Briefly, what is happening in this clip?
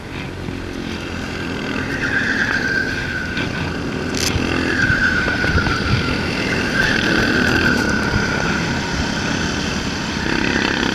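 Go-kart engines whining as karts pass on the track, swelling and fading several times.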